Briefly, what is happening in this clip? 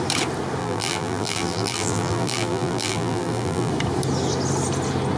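Boeing 747 jet engines at takeoff power, a steady distant roar with a low hum.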